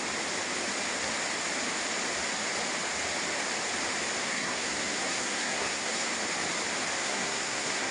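Rushing water of a rocky mountain stream, a steady even noise that briefly cuts out twice, just after the start and near the end.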